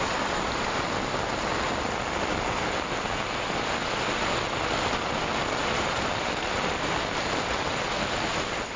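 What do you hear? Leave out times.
Heavy rain: a steady, even hiss of a downpour falling on leaves, roofs and a wet paved lane, with runoff pouring off the eaves.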